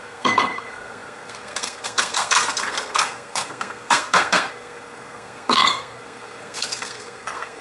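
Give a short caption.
Ice cubes dropped one after another into a stemmed wine glass, clinking against the glass and each other.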